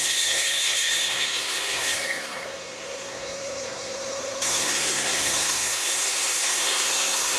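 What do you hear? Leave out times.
Festool TSC 55 cordless track saw with a 48-tooth crosscut blade spinning up to a high whine and cutting along a 2-inch-thick honey locust slab, the blade biting steadily into the hard wood.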